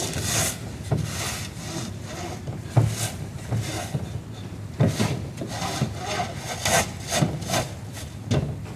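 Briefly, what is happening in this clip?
Gloved hand rubbing dried mad dog skullcap seed heads back and forth against a wire mesh screen in a wooden frame, breaking open the seed pods.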